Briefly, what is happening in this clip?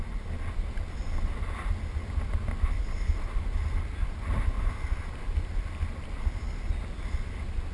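Wind buffeting the microphone of a body-worn action camera, a steady, uneven low rumble.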